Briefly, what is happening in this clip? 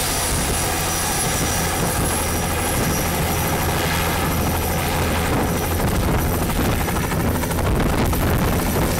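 Bell 206B JetRanger III helicopter running on the ground with its rotor turning. It is steady and very loud, with a thin high turbine whine over the rotor noise.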